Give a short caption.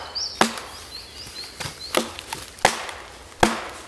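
Axe chopping notches into a log.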